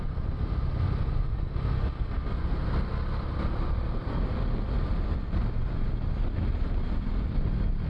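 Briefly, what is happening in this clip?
Motorcycle being ridden on the road: a loud, steady run of engine and road noise.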